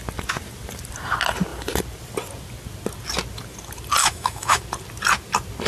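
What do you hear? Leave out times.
Close-miked chewing.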